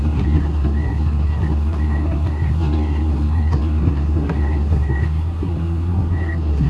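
Komatsu PC220-8 excavator's turbocharged six-cylinder diesel engine running with a steady low drone as the machine works. Over it, a high-pitched warning alarm beeps about twice a second, pausing for about a second near the end.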